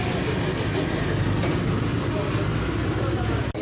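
Steady low rumble of a running vehicle engine mixed with general market noise, cut off abruptly near the end.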